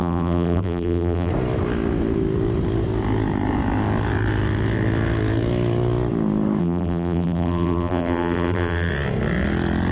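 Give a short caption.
Honda CRF125F's single-cylinder four-stroke engine heard on board at race pace, its pitch repeatedly climbing and dropping as the throttle is opened and closed through the course.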